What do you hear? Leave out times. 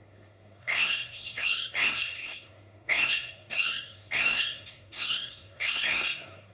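Fischer's lovebirds calling: a quick series of short, shrill, high-pitched chirps, many in pairs.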